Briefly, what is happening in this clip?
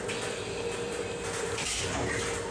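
Inside an M7 railcar restroom, a steady hum runs under scattered knocks and short hissing rushes.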